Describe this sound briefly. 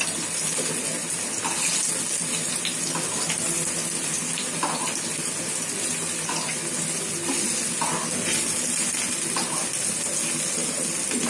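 Tilapia fillet strips shallow-frying in sesame oil on a flat tawa: a steady sizzle with scattered small crackles and pops. Hot oil is being spooned over the pieces.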